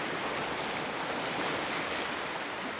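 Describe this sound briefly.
Sea surf washing in over shoreline rocks in swells that rise and fall.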